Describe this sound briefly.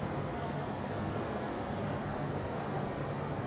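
Steady rushing air noise with a low hum, typical of the air-handling or cooling plant in a large storage warehouse.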